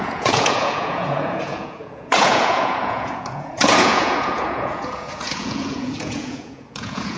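Badminton rackets striking the shuttlecock in a rally: three loud, sharp smacks about one and a half to two seconds apart, each ringing on in the echo of a large hall, followed by softer knocks.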